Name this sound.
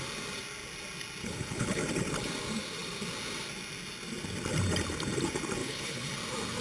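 scuba bubbles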